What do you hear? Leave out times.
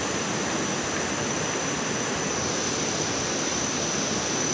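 Steady woodland ambience: an even rushing noise that does not change, with a constant high-pitched whine held over it.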